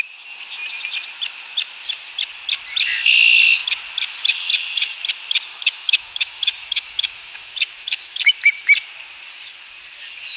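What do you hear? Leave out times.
Osprey calling.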